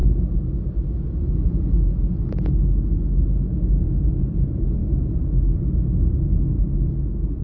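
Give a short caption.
Steady low rumble of a vehicle on the move in town traffic.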